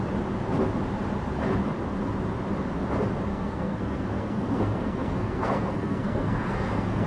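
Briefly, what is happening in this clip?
JR West 321 series electric train running at speed, heard from inside the car: a steady rumble of wheels on rail with a low hum, broken by a few short knocks from the wheels.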